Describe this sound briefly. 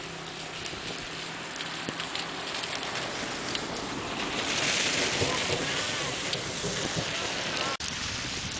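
Steady hiss of rain falling on flooded streets and standing water.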